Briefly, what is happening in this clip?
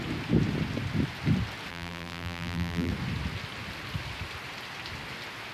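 Heavy rain falling steadily, a downpour pattering on the ground.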